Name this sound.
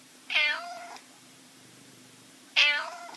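cat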